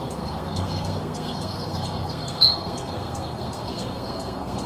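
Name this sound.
hummingbird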